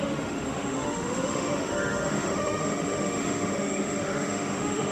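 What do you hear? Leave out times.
Overhead crane carrying an electric locomotive body, its electric drive giving a steady whine that comes up to pitch and holds.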